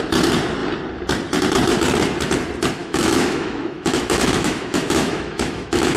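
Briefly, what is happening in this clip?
Aerial fireworks shells bursting overhead: a few scattered bangs, each trailing off.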